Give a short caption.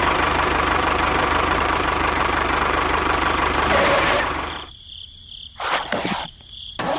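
Tractor engine running steadily.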